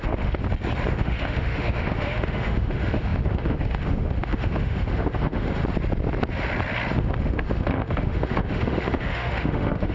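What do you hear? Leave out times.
Strong wind buffeting the microphone without a break. Underneath it run the diesel engine of a PTS-M tracked amphibious transporter coming ashore and waves breaking through ice on the shore.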